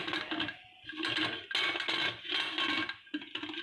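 Aluminium pressure cooker lid clinking and scraping against the pot as it is handled, in several short bursts of metallic clatter about half a second apart.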